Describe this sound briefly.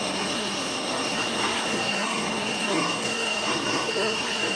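Samsung WF8804RPA washing machine's drum spinning at 800 rpm during the rinse's interim spin, with a steady motor whine.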